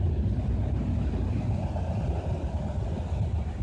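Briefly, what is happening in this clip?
A long freight train of tank cars and boxcars rolling past, a steady rumble with wheel clatter.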